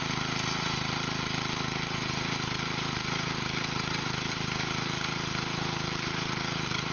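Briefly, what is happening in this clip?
Craftsman front-tine rototiller's small gas engine running steadily under load while its tines dig through garden soil.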